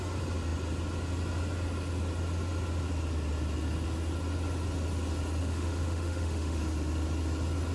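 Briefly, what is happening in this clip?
CAT D6R XL bulldozer's diesel engine running steadily with a heavy low drone.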